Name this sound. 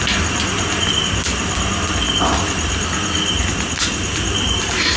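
insects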